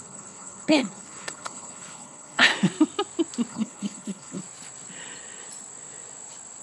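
Crickets chirring steadily in one high, even tone. About two and a half seconds in, a run of some eight short vocal sounds, each falling in pitch, comes about four a second and fades out.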